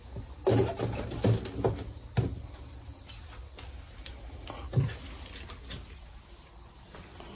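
Clear plastic bins and a terracotta pot being handled and set down on a wooden table: a series of hollow knocks and clunks, the loudest about half a second in, then one more after a pause. A steady high insect chorus, typical of crickets, runs behind.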